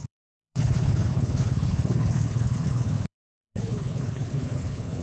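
Steady low outdoor rumble, twice cut off by a brief dead silence at splices in the footage. The loudest stretch between the two breaks has an even, engine-like low throb.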